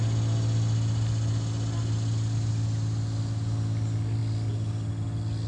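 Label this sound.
hum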